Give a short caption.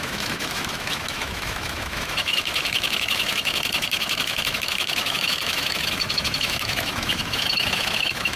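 A hand file rasping back and forth across an aluminum piece clamped in a bench vise, in quick repeated strokes.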